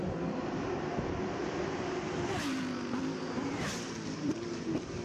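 GT race car engine at full race speed as the car passes close by, its note dipping and rising in pitch, with two brief sharp bursts about two and a half and four seconds in.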